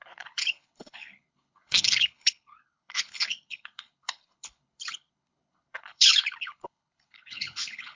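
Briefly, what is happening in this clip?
Several pet budgerigars chirping and chattering in short bursts.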